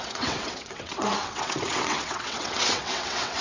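Plastic mailer bag crinkling and rustling in the hands as a cardboard box is pulled out of it, in irregular swells.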